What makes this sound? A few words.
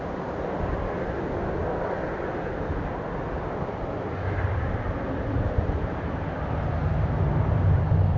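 engine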